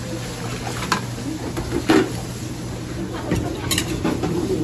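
Hot broth being ladled from a pot into stainless steel noodle bowls, with a sharp metal clank of the ladle about two seconds in and lighter clinks before and after, over a steady low hum.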